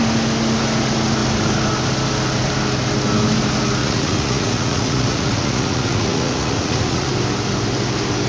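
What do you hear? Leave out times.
Engine of a moving road vehicle running steadily, its hum drifting slowly up and down in pitch, over a steady rush of road and wind noise.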